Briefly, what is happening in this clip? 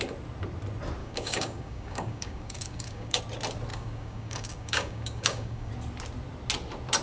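Hand ratchet clicking in short, irregular runs as a socket snugs down the rocker assembly bolts before they are torqued.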